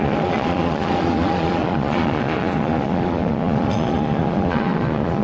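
Ice rink ambience: a steady mechanical drone with a constant hum, with a few faint clicks and scrapes of sticks, pucks and skates on the ice.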